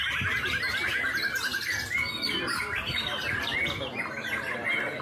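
Caged white-rumped shamas (murai batu) singing over one another in a songbird contest. A fast, evenly repeated trill runs for the first couple of seconds, then gives way to varied phrases.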